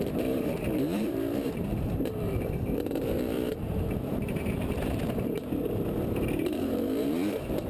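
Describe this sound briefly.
Honda CR500 two-stroke single-cylinder dirt bike engine running under load, its pitch constantly rising and falling with the throttle, heard through a helmet-mounted camera.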